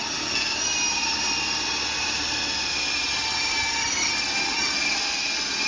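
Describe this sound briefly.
Electric motors and rotors of a Double Horse 9053 Volitation coaxial RC helicopter in flight: a steady high whine whose pitch dips and recovers again and again as the throttle is worked.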